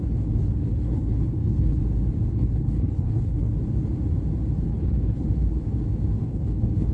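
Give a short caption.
Cabin noise of a Boeing 737-900ER landing: a steady low rumble of engines and airflow.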